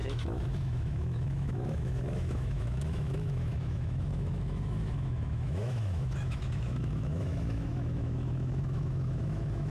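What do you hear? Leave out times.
Sport motorcycle's engine running under way.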